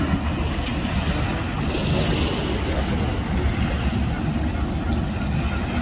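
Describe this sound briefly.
Steady outdoor rumble of wind on the microphone mixed with engine hum, with no distinct events.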